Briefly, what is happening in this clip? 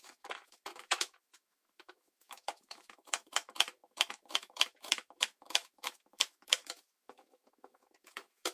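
Knife chopping cucumber and carrot on a plastic cutting board.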